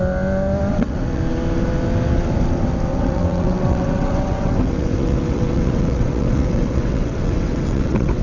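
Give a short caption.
BMW GS650 motorcycle engine pulling away.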